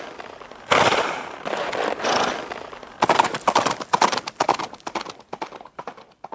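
A horse making several breathy blowing bursts, followed from about three seconds in by a quick run of sharp hoofbeats that thin out and fade away.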